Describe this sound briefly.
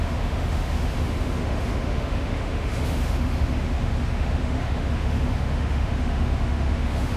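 LiAZ city bus running, heard from inside the passenger cabin: a steady low engine and road rumble, with a few brief faint hisses.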